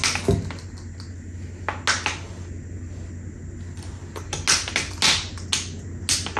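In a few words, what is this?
candy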